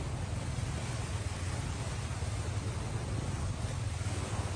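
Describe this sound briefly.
Steady rushing and splashing of floodwater churned up by cars wading slowly through a flooded road, over a continuous low rumble.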